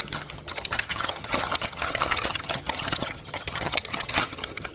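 Clear plastic packaging bag crinkling irregularly as hands handle it and pull plastic toy parts out of it.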